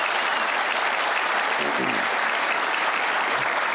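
Auditorium audience applauding steadily.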